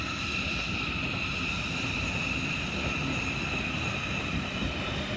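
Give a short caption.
Electric double-deck suburban trains running past at close range: wheel-on-rail rumble and clatter under a steady high whine.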